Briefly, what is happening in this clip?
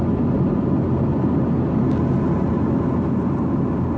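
Steady cabin drone of a Boeing 737-800 in flight, heard from a window seat over the wing: engine and airflow noise, deep and even, with a faint steady hum on top.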